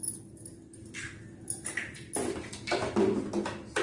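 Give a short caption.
Eggs being cracked against the rim of a stainless-steel vessel: a run of short taps and cracks of shell on metal.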